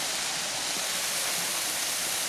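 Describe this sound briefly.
Shallow creek water running over rock ledges and riffles, a steady rushing.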